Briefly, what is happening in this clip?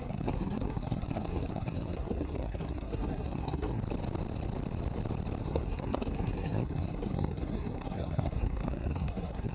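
Touring motorcycle cruising at a steady highway speed: a constant rush of wind over the microphone with the engine running underneath, holding an even level throughout.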